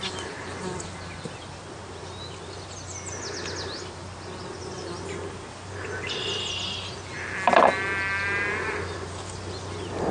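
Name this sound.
outdoor ambience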